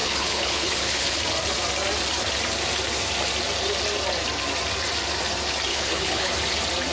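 Crab pieces and spices sizzling in hot oil in an aluminium karahi: a steady, even crackling hiss over a low steady hum.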